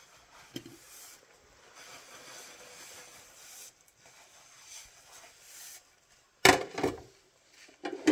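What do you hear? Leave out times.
Intermittent rubbing and scraping of handwork, with scattered sharp knocks.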